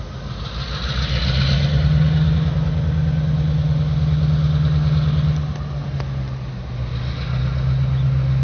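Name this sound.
diesel locomotive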